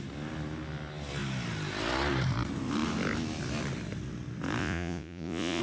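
Motocross dirt-bike engines revving hard, the pitch climbing and falling again and again as the throttle is worked, with a quick climb to a held high rev near the end.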